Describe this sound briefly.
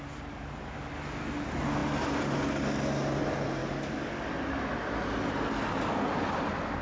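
A road vehicle passing by.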